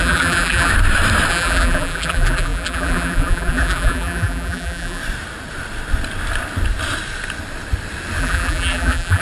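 Snowboard sliding and turning through soft snow: a steady hiss and scrape of the board with wind noise on the microphone, loudest about a second or two in.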